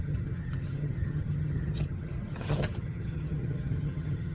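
Steady low background rumble, with brief paper rustles about two seconds in and again just before three seconds as a textbook page is turned.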